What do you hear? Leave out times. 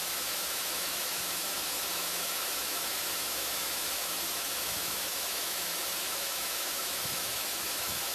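Steady, even hiss.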